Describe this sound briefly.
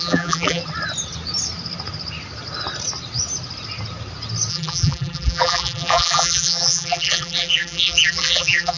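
Gill net being hauled by hand out of shallow water: faint splashes and drips.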